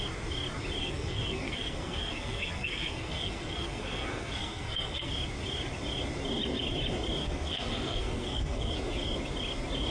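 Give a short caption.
An insect chirping high-pitched in a steady pulsing rhythm.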